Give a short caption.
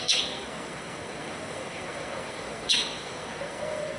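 Five short, sharp bird chirps.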